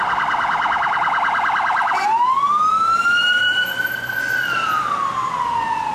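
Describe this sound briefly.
Siren of an unmarked Metropolitan Police Vauxhall Astra Estate responding through traffic: a rapid warble.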